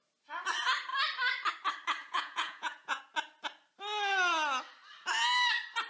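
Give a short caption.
Parrot mimicking human laughter.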